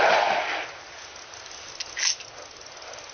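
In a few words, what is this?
revolver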